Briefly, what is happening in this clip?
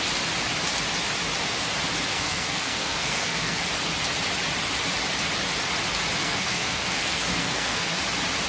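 Steady rain falling, a soft even hiss with a few faint drop ticks and no thunder.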